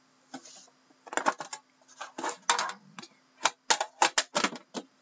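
Handling of a hockey card box and its cardboard packaging being opened: a quick run of sharp clicks, taps and rustles, then a softer swish near the end, over a faint steady hum.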